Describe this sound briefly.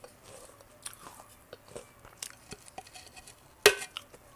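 Close-miked biting and chewing of a baked clay pot's rim. Four loud, sharp cracks come as pieces snap off, with many smaller gritty crunches of chewing in between.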